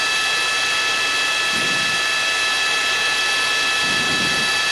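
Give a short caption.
Steady hiss with several fixed high-pitched tones: helicopter cabin noise picked up through the reporter's headset microphone.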